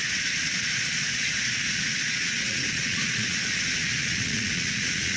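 A steady, even hiss, mostly high-pitched, with no distinct sounds standing out.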